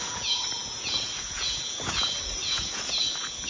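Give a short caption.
Tropical forest sounds.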